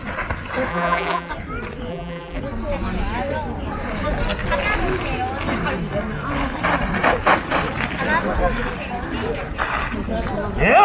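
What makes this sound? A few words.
shouting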